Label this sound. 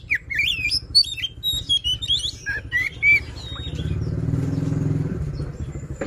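magpie-robin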